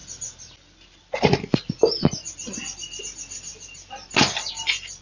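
Sharp knocks of utensils being handled: four close together around one and a half to two seconds in, and a louder single one near the end. Behind them a bird chirps high and fast, several times a second.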